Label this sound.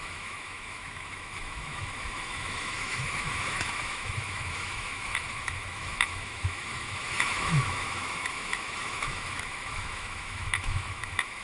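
river rapids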